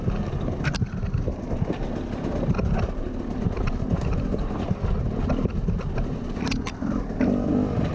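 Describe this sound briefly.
Husqvarna TE300 two-stroke enduro dirt bike engine revving up and down as the rider works the throttle, falling away briefly several times when the throttle is closed. Scattered sharp knocks sound over the engine.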